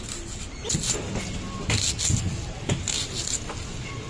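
Red onion being peeled and sliced against an upright curved iron cutting blade: a few short, crisp scrapes and cuts about a second apart.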